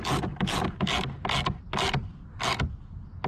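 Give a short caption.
Hand ratchet wrench clicking as it turns a bolt to run a lock nut down on a kayak stern mount.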